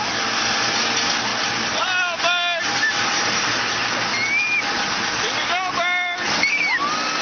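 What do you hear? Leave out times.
Rollercoaster riders screaming over the steady noise of the moving ride.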